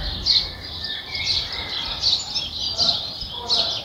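Small songbirds chirping: a steady series of short, high chirps, about two or three a second, over faint outdoor background noise, with a few lower whistled notes about three seconds in.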